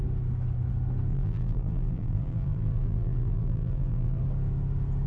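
Side-by-side UTV engine running at a steady speed while driving along a rough trail, a constant low drone with no revving.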